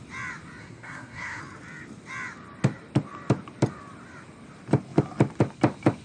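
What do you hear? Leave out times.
Stone pestle pounding in a small stone mortar.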